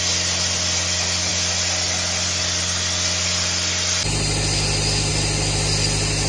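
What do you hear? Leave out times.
Soda blaster spraying baking soda against a fibreglass sailboat hull, stripping the old ablative bottom paint: a steady blasting hiss over a low, even hum.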